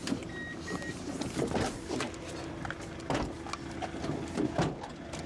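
Knocks and clunks of people climbing out of a vehicle, with a few short high beeps near the start.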